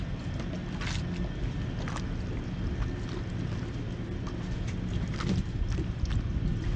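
Steady low hum of an engine running at a constant speed, with scattered short knocks against the boat, the loudest about five seconds in.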